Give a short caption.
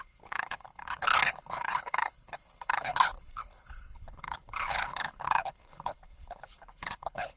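A flock of demoiselle cranes calling together.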